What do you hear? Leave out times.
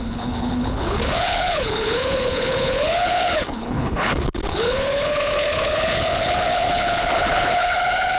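The RCX 2206 brushless motors and KK5040 props of an FPV quadcopter, recorded by its onboard camera: a loud whine whose pitch rises and falls with the throttle.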